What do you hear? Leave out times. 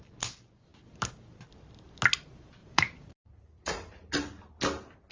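Slime being pressed, squeezed and kneaded by hand, giving sticky crackling and popping clicks.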